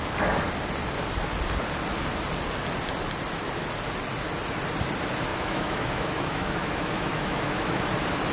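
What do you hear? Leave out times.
Steady rain falling hard, an even hiss with no letup.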